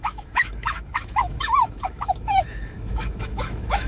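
Russian spaniel whining and yipping in a rapid string of short, high-pitched cries, some falling in pitch, about three or four a second, in excitement at the deer running off. A steady low rumble of the moving car lies underneath.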